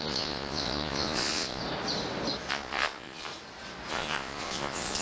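Steady outdoor background noise with a few clicks and knocks of a house door being opened, around the middle and near the end.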